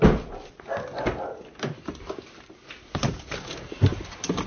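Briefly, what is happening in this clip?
Footsteps, door handling and clicks as a person walks out to a car and gets in.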